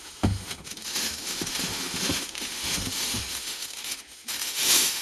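Plastic bag wrapped around a football helmet crinkling and rustling as the helmet is pulled up out of its cardboard display box, with a single thump a little under half a second in and the loudest crinkle near the end.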